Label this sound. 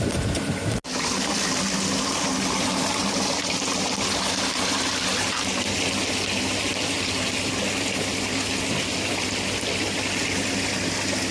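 water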